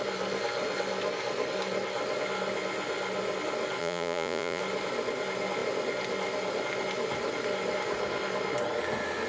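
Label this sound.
stand mixer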